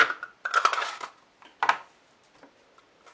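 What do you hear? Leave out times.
Plastic face paint pots being handled on a table.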